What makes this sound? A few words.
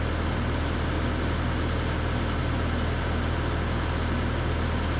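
skid steer engine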